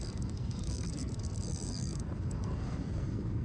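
Shimano Stella spinning reel's drag buzzing with rapid fine clicks as a freshly hooked fish strips line, stopping suddenly about two seconds in.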